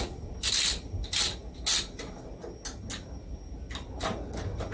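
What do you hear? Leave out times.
Metal hand tool working the connecting-rod big-end bearing cap bolts inside the crankcase of an International Type M engine.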